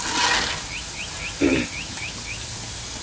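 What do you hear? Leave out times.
Diced potatoes sizzling in oil in a wide, shallow metal pan.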